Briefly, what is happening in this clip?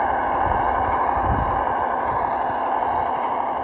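Simulated V8 truck engine sound from the sound module of a 1:12-scale RC ZIL-131, played through the model's small speaker and running steadily.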